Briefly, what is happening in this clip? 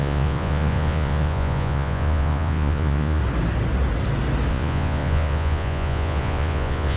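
Steady low rumble of road traffic, with the hiss of an aerosol spray can as black paint is sprayed on concrete in strokes.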